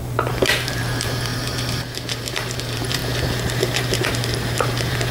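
LifePak 12 cardiac monitor's built-in thermal strip printer running, feeding out an ECG rhythm strip of a paced rhythm: a faint steady motor whir with scattered light clicks.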